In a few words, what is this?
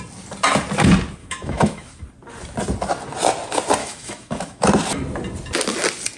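packaging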